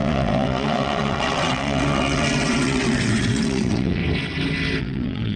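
Stadium Super Truck V8 engines running hard as the trucks race past on the circuit, the engine note dropping slightly and fading near the end.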